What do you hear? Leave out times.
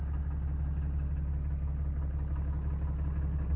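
2011 Ram 5500 Heavy Duty's 6.7-litre Cummins inline-six turbo-diesel idling steadily.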